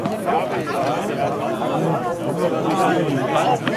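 Several people's voices talking over one another in a steady chatter, with no single clear voice standing out.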